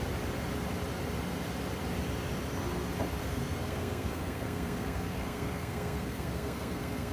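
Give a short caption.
Miyano BND-51S2 CNC lathe running through a cycle.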